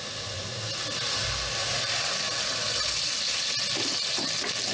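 Chopped onions sizzling in hot oil in an aluminium pot, the sizzle growing louder a second or two in.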